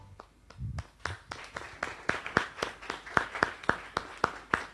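A run of sharp, separate taps, about three to four a second, starting about a second in.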